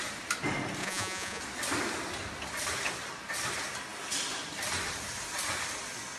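Factory machinery running with a noisy swell roughly every second, with a sharp metallic click about half a second in and a few lighter knocks.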